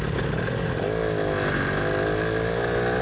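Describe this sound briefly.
Motorcycle engine running under way.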